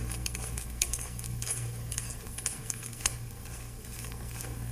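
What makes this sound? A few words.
soldering iron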